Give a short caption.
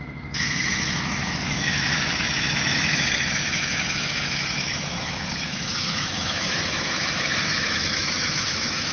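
Compressed air hissing steadily through a mortar hopper spray gun as it sprays cement mortar.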